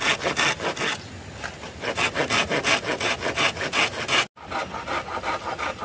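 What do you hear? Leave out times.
Rapid, rhythmic scraping or rubbing strokes on a hard surface, coming in bursts with short pauses between them.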